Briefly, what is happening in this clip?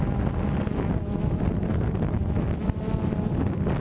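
DJI Phantom 2 quadcopter's motors and propellers running steadily while it hovers in strong wind, heard through the GoPro mounted on the drone, with heavy wind rumble on the microphone.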